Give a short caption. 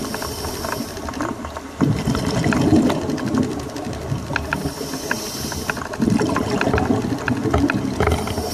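Scuba diver breathing through a regulator underwater.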